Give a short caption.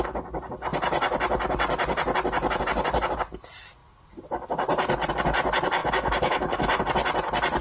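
A coin scratching the scratch-off coating from a paper lottery scratchcard, in three long stretches of quick back-and-forth strokes separated by short pauses.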